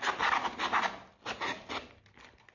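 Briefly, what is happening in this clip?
Paper and aluminium foil crinkling and rustling as hands wrap white paper around a foil-covered sculpture armature.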